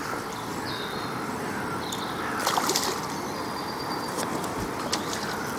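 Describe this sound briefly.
Lake water sloshing and lapping around a wading angler's legs as he plays a hooked carp. Birds chirp over it.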